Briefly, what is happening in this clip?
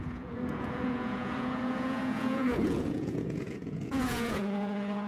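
World Rally Cars with 1.6-litre turbocharged four-cylinder engines (Hyundai i20 WRC, Citroën C3 WRC) driven hard on tarmac, one car after another: engine notes climb through the revs and drop sharply at gear changes and braking for the bends.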